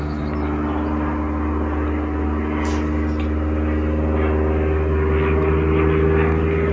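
A steady low machine hum made of several held tones, drifting slightly upward in pitch in the second half, with a faint brief rustle about two and a half seconds in.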